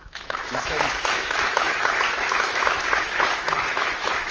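Audience clapping, beginning suddenly just after the start and going on as a steady, dense patter.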